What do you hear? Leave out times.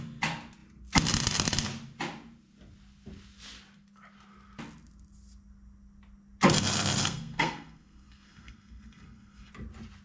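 Metal clicks, clanks and knocks from hand work on a steel gear linkage, with about five loud, sharp clunks spread through it. A steady low hum runs underneath.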